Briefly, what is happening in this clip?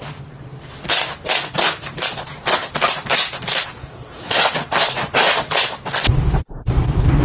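Slime being squeezed and pressed by hand.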